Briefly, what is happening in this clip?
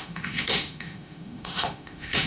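Tarot cards being drawn from the deck and laid down one after another on a burlap-covered table: about eight short papery swishes and slaps.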